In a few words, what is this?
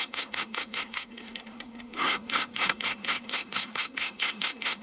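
file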